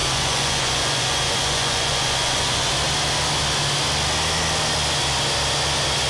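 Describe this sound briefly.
Small camera drone's electric motors and propellers whining steadily, the pitch shifting slightly as they speed up and slow down, with heavy wind buffeting the microphone in a choppy low rumble.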